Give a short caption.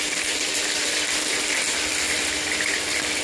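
Chicken pieces frying in hot olive oil in a nonstick wok: a steady sizzle with fine crackling and spitting, over a faint steady hum.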